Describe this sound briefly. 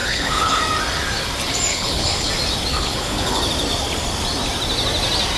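Bird ambience.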